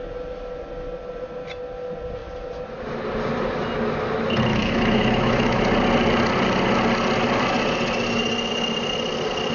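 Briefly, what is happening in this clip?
Milling machine cutting a slot in metal flat bar with an end mill.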